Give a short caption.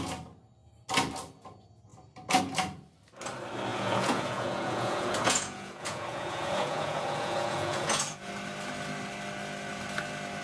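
Notebook-making machines at work.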